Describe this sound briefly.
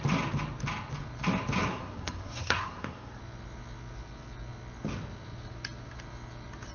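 Steel spatulas chopping and scraping ice cream mix on the stainless cold plate of a fried ice cream roll machine.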